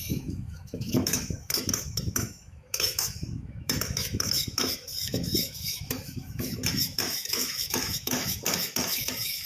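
Metal spoon stirring a watery glue mixture in a stainless steel bowl, clinking and scraping against the bowl's sides and bottom many times a second.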